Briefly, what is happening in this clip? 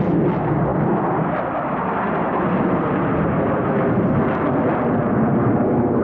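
Jet engines of a formation of Su-27 fighters flying overhead: loud, steady jet noise.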